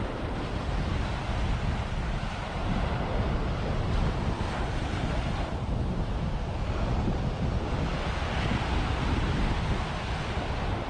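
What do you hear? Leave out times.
Small waves breaking and washing up a sandy shore, under wind noise buffeting the microphone with a steady low rumble.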